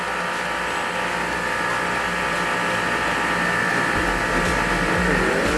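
Ckeyin battery-powered pore vacuum (blackhead remover) running, its small suction pump motor humming steadily while the nozzle is drawn over the skin of the cheek and nose. Near the end the hum's pitch sags briefly and comes back up.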